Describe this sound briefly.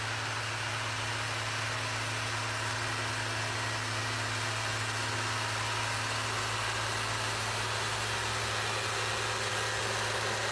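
New Holland TS6.125 tractor's diesel engine running steadily as it pulls a 36-disc harrow, with a strong low hum.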